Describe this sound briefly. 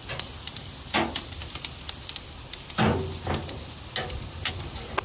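Wood embers crackling and popping under a wire barbecue grate where bell peppers and tomatoes are charring: irregular sharp snaps over a steady low hiss. Metal tongs clink against the grate as the peppers are turned.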